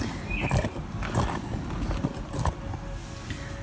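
About four light clicks and knocks as an ATV brake caliper with new pads is handled, the loose pads and metal parts tapping together.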